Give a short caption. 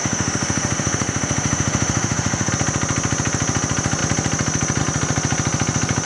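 Small single-cylinder engine of a walk-behind paddy tractor with cage wheels running steadily at an even, rapid beat as it works a flooded rice field. A steady high-pitched whine sounds alongside it.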